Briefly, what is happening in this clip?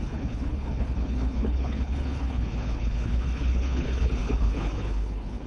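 Light rail vehicle rolling slowly away over curved depot track, a steady low rumble.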